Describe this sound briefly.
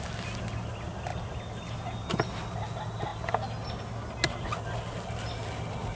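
Wild turkey toms flapping and striking at decoys: a few faint knocks over a steady low background.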